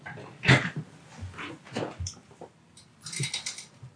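Soft rustles and creaks of a person settling back onto a padded treatment table, a few separate small bumps, then a brief spell of fine rapid rustling near the end.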